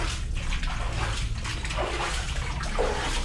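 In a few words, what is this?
footsteps in water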